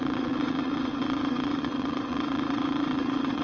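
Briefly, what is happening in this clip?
Off-road dirt bike engine revving unevenly.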